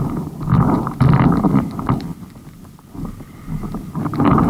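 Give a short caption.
Muffled water slapping and knocking against a windsurf board as it sails through chop, heard through an action camera on the board. It comes in two uneven bouts with a short lull between them.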